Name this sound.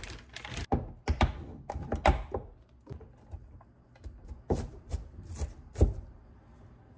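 cleaver chopping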